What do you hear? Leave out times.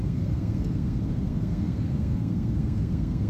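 Steady low roar of jet engines and rushing air inside the cabin of a Boeing 737 airliner on its approach for landing.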